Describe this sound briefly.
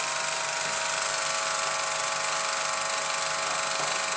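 Bauer B5 35mm film projector running: a steady mechanical whir from the motor and film transport.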